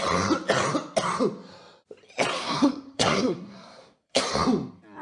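A person coughing repeatedly: about six hard, rasping coughs in short groups, then two weaker ones near the end.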